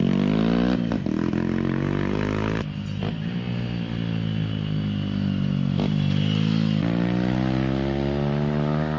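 Small single-cylinder drag-bike motorcycle engine revving as the bike accelerates, its pitch climbing steadily and then dropping sharply, about three times over.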